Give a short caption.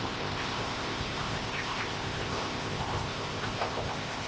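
Steady rain falling, with scattered small drips, and a low hum underneath.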